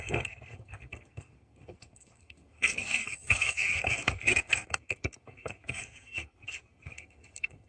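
Small metal and plastic parts of a scale RC crawler chassis clicking, knocking and scraping on a workbench as the frame rails and axles are handled and turned around. A denser stretch of rattling and scraping comes about two and a half seconds in and lasts about two seconds.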